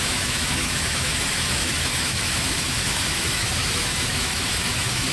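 N scale model Shinkansen train running along the layout track: a steady rolling hiss with a low motor hum and no distinct clicks.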